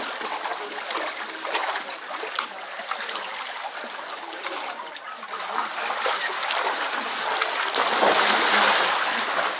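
Water in a penguin pool: a steady wash with scattered small splashes and trickles, a little louder near the end.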